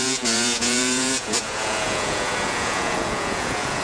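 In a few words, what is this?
motorcycle engine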